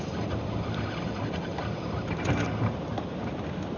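Steady low rumble and wash of a small fishing boat at sea, with a few light clicks and knocks about two and a half seconds in.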